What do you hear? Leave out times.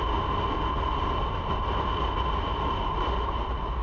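Motorcycle on the move at road speed.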